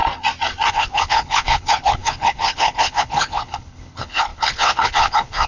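Ulu knife rocked quickly through onion on a cutting board, mincing it fine: an even run of short chopping strokes, about six a second, with a brief pause about four seconds in.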